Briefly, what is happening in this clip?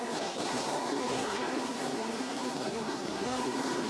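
A pack of NASCAR stock cars' V8 engines running past at speed, a loud steady blend of engines.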